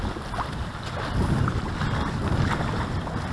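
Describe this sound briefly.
Wind gusting over the microphone: an uneven, low rushing noise with no distinct events.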